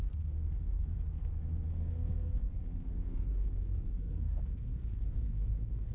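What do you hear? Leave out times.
A car driving on a wet road, heard from inside the cabin: a steady low rumble of engine and tyres.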